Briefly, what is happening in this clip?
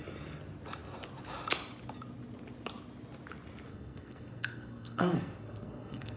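A person chewing a mouthful of fried chicken and glazed donut sandwich close to the microphone, with scattered short wet mouth clicks and smacks.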